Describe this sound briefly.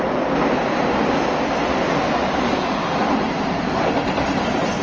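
Long electric-hauled freight container train passing at speed, wheels rumbling and clattering steadily over the rail joints.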